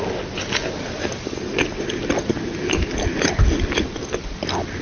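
A person chewing a mouthful of sausage bun close to the microphone: faint chewing with scattered short mouth clicks.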